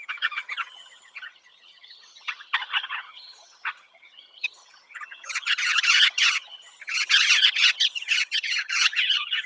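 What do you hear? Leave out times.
Rosella calling.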